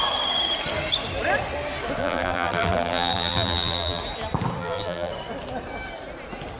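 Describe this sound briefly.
Indoor volleyball rally on a hardwood court: sharp ball hits echo through a large hall, sneakers give short high squeaks on the floor, and players shout calls to each other.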